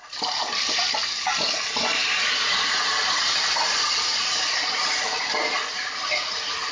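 Boiled black chickpeas sizzling as they go into hot oil and whole spices in a pressure cooker: a steady hiss that starts a moment in, with a few clinks of a steel spoon against the pot.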